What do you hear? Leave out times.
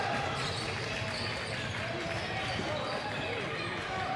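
A basketball being dribbled on a hardwood gym floor during a game, with indistinct shouting and talking from players and spectators, echoing in a large gym.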